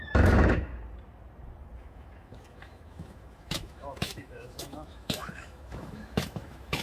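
A single heavy thunk about half a second in, from the boot lid of a Rover P6 being opened, followed by scattered light clicks and knocks.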